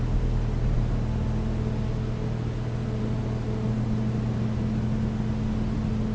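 Steady hiss and low electrical hum of the recording's background noise, with a short louder sound just over half a second in.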